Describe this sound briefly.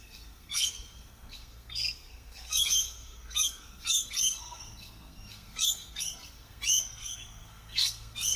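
Rainbow lorikeets calling in a tree.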